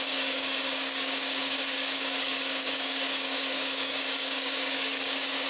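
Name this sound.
blender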